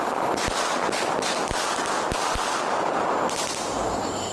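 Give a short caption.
Fireworks going off in a long barrage: a dense, continuous crackle studded with many sharp pops and bangs.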